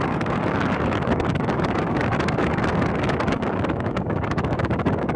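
Loud, steady wind noise buffeting the microphone, over the low rumble of a boat afloat.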